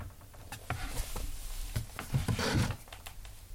Sound effects > Objects / House appliances
Wooden Drawer 07
wooden, open